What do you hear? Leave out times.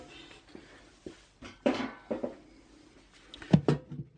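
Irregular knocks and clatters of hands and a cordless drill against the metal oven cavity.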